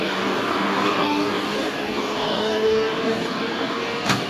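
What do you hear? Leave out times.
Electric multiple-unit (EMU) train approaching slowly, its traction motors giving a steady hum with several held tones that drift slowly in pitch.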